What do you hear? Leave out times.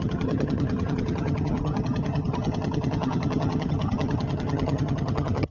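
Motorboat engine running steadily close by, a fast even pulse with a low hum.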